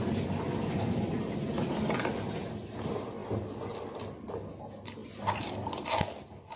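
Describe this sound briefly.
A person eating fried rice vermicelli: chewing and mouth noises.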